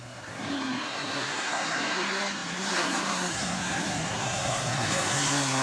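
Renault Clio rally car engine approaching at full speed, growing louder from about half a second in, revs rising and falling through gear changes. The engine note falls steadily over the last few seconds as it reaches the corner, with tyre and road noise growing underneath.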